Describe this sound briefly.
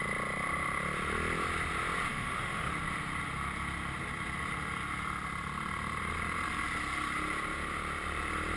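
Dirt bike engine running while being ridden, its pitch rising and falling with the throttle, with wind noise on the microphone.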